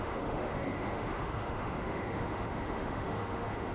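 Honda Fireblade motorcycle riding along at steady speed: its inline-four engine drones under a steady rush of wind on the action camera's microphone.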